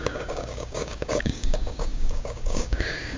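Brown watercolor pencil scratching across cold-press cotton watercolor paper in short, irregular strokes.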